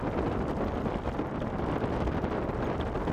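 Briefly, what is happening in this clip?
Steady wind buffeting the microphone over a low, even rumble of movement, as from a dog team's rig rolling along the trail, with faint scattered ticks.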